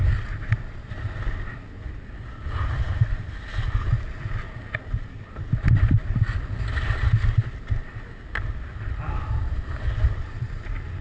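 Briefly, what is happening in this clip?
Skis scraping and chattering over hard, choppy moguls, with the rumble of motion and wind on the camera microphone and irregular thumps as the skis hit bumps.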